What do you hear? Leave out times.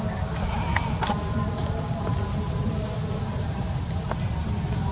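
Steady high-pitched drone of insects, unbroken throughout, over a continuous low rumble, with a few faint scattered clicks.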